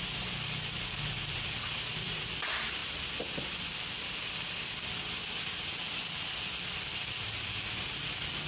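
Skin-on chicken pieces frying in oil in a cast-iron skillet over medium heat: a steady sizzle, with one sharp pop about two and a half seconds in and two fainter crackles just after.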